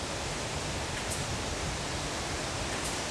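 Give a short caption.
Steady rushing noise of wind on the microphone and ocean surf, with a few faint high ticks.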